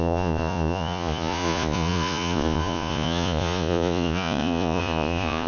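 Wind buffeting the microphone, over the thin whine of a radio-controlled Extra 300 aerobatic model plane's motor and propeller, which holds steady and glides up in pitch a few times.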